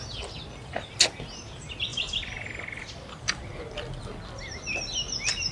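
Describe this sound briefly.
Birds chirping and twittering, with a few sharp clicks scattered through, over a faint low background hum.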